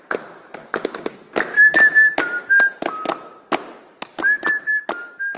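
A person whistling a short phrase of a few held notes that step down in pitch, played twice, over a run of irregular sharp taps and knocks.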